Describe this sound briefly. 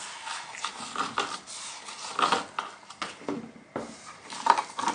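Plastic bucket of soap batter being handled and set down on a stainless-steel counter.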